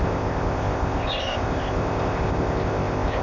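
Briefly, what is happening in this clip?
Steady wind rumble on the microphone, with a few faint short high chirps over it.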